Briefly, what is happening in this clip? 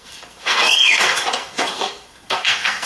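Mountain bike rear wheel being refitted into the frame: irregular clicks, knocks and metallic chain rattle as the cassette is worked into the chain and the axle goes in.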